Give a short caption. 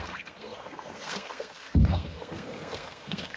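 Canoe paddling: a paddle dipping and pulling through calm water with splashing and dripping.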